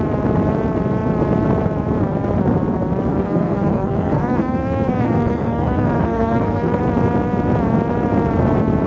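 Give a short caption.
Parrot Disco drone's electric propeller motor whining in flight, its pitch wavering up and down with the throttle, over a steady rush of air.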